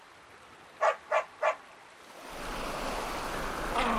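A small dog yaps three times in quick succession about a second in. Then a steady rushing sound with a low hum comes up and carries on.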